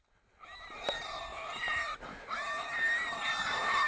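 Feral hog squealing twice, each a long, high-pitched squeal lasting about a second and a half: the distress squeal of a hog caught by hunting dogs. A sharp click sounds near the start of the first squeal.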